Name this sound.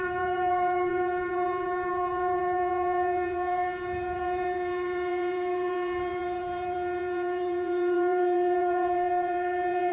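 conch shell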